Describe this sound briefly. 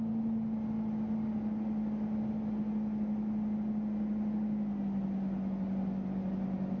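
Inboard ski boat engine running under way at a steady cruising pitch, heard from the helm.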